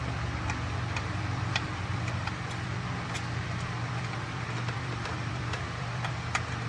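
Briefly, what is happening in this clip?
Light clicks and taps of hands handling an electric radiator fan and its aluminum shroud during test fitting, over a steady low hum.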